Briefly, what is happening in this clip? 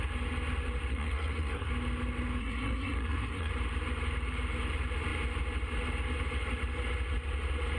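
2007 Harley-Davidson Fat Boy's Twin Cam 96 V-twin engine running at a steady cruise while riding, heard from a handlebar-mounted camera.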